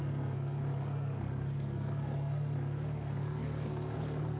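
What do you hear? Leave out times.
ATV engine running steadily under way.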